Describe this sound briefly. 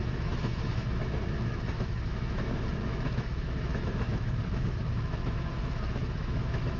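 Railroad speeder (track motorcar) running steadily along the rails: its small engine and the wheels on the track make an even, unchanging sound.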